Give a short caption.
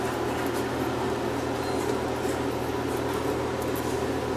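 Steady mechanical hum, like a ventilation fan running.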